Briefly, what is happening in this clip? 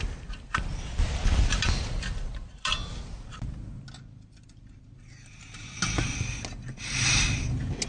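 Metal pot supports and fittings of a portable butane camping stove clicking and scraping as it is unfolded and set up.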